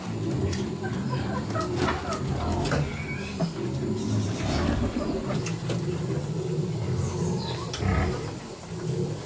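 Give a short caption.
Chopsticks and a bowl clicking and clinking at a meal, in sharp separate clicks, with chickens clucking and small birds chirping in the background.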